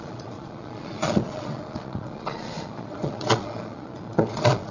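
About half a dozen light kitchen knocks and clicks, spaced irregularly over a few seconds: utensils and dishes being handled while a salad is prepared.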